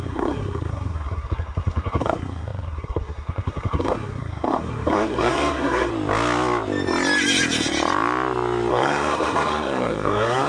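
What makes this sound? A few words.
motorcycle engine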